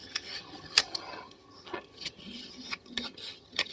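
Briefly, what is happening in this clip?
Blue masking tape being pulled off its roll and wrapped by hand around a ferro rod's handle: faint, irregular crackles and sharp ticks of the tape unsticking, mixed with light handling noise.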